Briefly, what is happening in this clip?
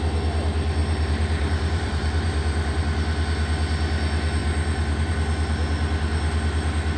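Two short blasts on an Indian Railways WDP4D diesel locomotive's horn.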